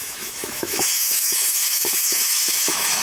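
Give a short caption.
Food crackling in a hot cooking pan, with sharp pops throughout.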